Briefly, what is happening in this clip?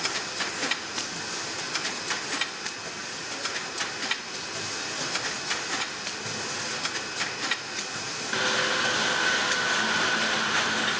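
Bread slicing and bagging-and-clipping machinery running: a steady mechanical hiss and hum with constant clattering and clicking. The sound shifts abruptly a few times.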